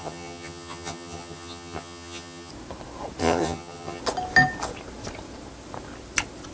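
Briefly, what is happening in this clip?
Close-miked mouth sounds of a person chewing a spoonful of rice and soft brined herring.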